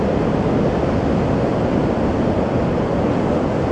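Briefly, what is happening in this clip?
Ocean surf breaking on a sandy beach: a steady, even rush of waves.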